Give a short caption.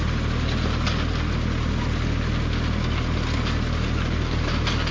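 Tractor engine running steadily under load while it pulls a McCormick Deering grain binder.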